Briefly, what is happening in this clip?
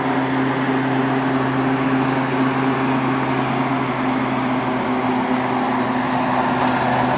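Dr13 diesel locomotive running under power as it pulls the train past.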